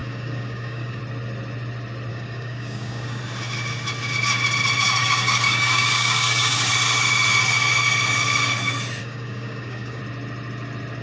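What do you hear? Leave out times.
Bandsaw running with a steady hum while its blade cuts through a wooden blank in two passes.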